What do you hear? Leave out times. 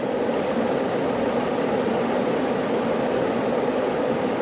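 Morphy Richards Flamio electric kettle heating water toward the boil.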